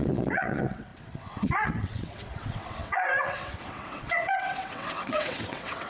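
Seven-month-old German Shepherd giving about six short, high-pitched barks and yips, roughly one a second, while it plays on its leash.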